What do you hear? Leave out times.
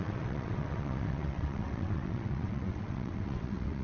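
Steady low rumble and hiss of a standing passenger train's running equipment.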